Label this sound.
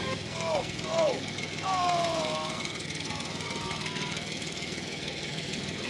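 tractor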